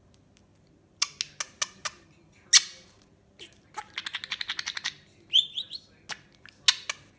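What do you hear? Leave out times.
Pet budgerigar chattering.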